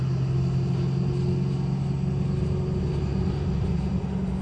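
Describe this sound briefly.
Cummins ISB 5.9L inline-six turbo-diesel of a school bus running under way, heard from inside the passenger cabin over road noise.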